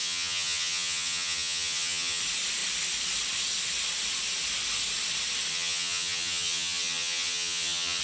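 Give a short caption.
MIG (wire-feed) welding arc sizzling steadily as a bead is laid on a steel motor mount.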